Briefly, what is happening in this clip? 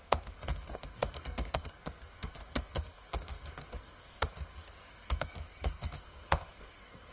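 Typing on a computer keyboard.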